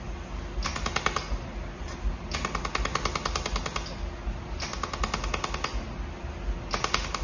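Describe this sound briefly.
Pulsed laser mould welding machine firing in bursts.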